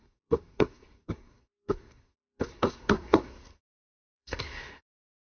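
Pen tip tapping on a whiteboard screen during handwriting: about ten sharp taps over four seconds, some in quick pairs. A brief soft rustle follows about four seconds in.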